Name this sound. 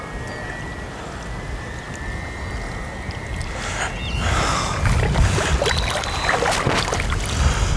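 water splashing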